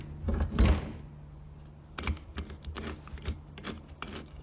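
Metal parts of a Tesla open differential being handled on a workbench: one heavy thud about a second in, then a run of light metallic knocks and clicks.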